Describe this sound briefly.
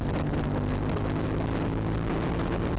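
Hyosung GT250 Comet's V-twin engine running under way, its note slowly rising and falling with road speed.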